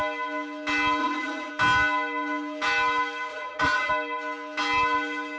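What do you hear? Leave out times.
Swinging church bell.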